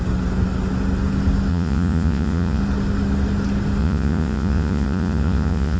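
Thunderstorm wind and rain noise with a low rumble, plus a steady motor-like hum that fades out near the end.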